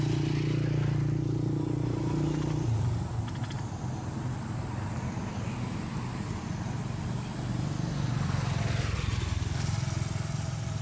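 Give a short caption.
Motor vehicles passing on a nearby road.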